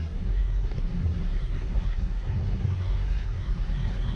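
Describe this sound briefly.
Sportfishing boat's engines rumbling steadily, with wind buffeting the microphone and water churning at the stern.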